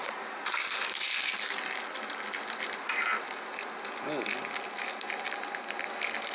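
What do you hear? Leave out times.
Plastic packaging crinkling and small plastic tripod parts clicking against a wooden table as they are unwrapped and handled.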